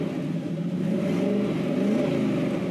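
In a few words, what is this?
truck engine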